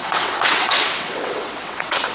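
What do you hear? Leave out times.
Airsoft guns firing.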